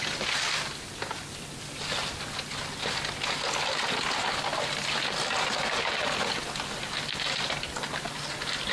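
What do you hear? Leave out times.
Scallop shells clattering and rattling as a catch is tipped from a dredge bag onto a sorting table: many small clicks, in two busier spells. A faint steady low hum runs underneath.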